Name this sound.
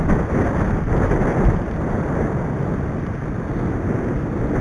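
wind noise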